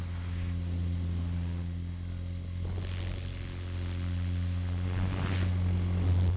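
450-size RC helicopter's motor and main rotor droning steadily, heard from the onboard camera, with a thin high whine above the hum. Rushing swells of air noise come in about three seconds and five and a half seconds in.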